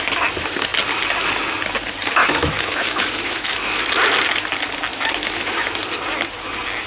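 Six-day-old Lagotto Romagnolo puppies suckling at their mother: a soft, uneven run of small wet clicks and smacks, with a few brief louder snuffles.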